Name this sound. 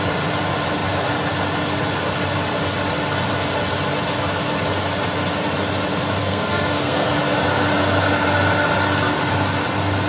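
excavator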